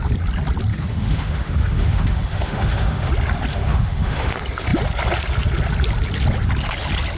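Wind rumbling on the microphone over water lapping at a rocky shore, with a few small splashes in the second half as a hooked perch thrashes at the surface.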